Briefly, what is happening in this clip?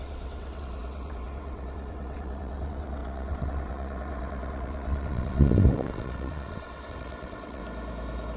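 A fire service vehicle's engine idling steadily.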